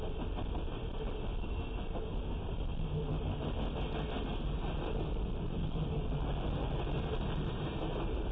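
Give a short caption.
Freight train of open-top hopper cars rolling past: steel wheels on the rails make a loud, steady rumble with clicking over the rail joints.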